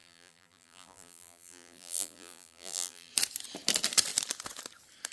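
Clear plastic wrapper of an individually packed matcha cookie crinkling as it is handled, in sharp irregular crackles that grow busier from about three seconds in.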